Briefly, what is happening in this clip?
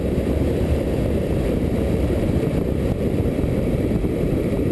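Wind rushing over a GoPro camera carried on a 4 m ASW 20 scale model glider in unpowered slope-soaring flight: a loud, steady, low rumble of airflow buffeting the camera.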